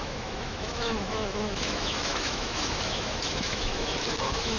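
Bees buzzing around garden flowers, the hum bending up and down in pitch as they fly past.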